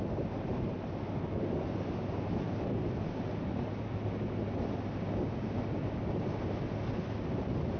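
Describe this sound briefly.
A vehicle driving on a dirt road: a steady drone of engine and tyre noise over a constant low hum.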